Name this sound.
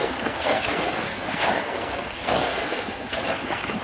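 water splashing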